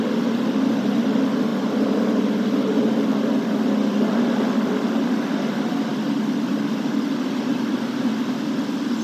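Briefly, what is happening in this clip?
Steady low outdoor rumble.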